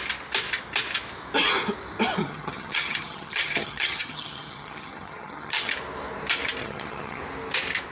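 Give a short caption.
Handheld staple gun firing staples into the wooden frame of a sofa base as upholstery fabric is fixed along its edges: many sharp clicks at an uneven pace, often in quick pairs or short runs.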